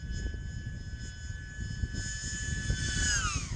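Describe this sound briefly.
Electric motors and propellers of a twin-motor FPV plane whining in flight, two close pitches side by side.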